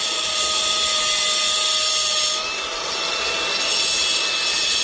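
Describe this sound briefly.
Ridgid angle grinder running under load, its cutting disc grinding into the edge of a manufactured stacked-stone veneer panel.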